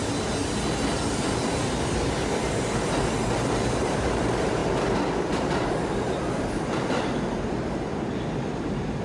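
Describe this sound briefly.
Pullman Standard R46 subway train running on the track: a steady, loud rumble of wheels on rail, with faint tones that glide in pitch.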